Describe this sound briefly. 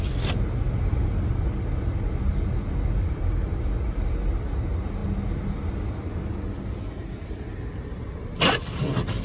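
Steady low rumble inside a moving car's cabin, from tyres on a snow-covered road and the engine.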